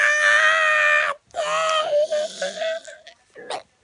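A boy's strained, drawn-out mock choking noise, as if being choked out in play: one long held vocal tone, then after a short break a second, wavering one, and a brief burst near the end.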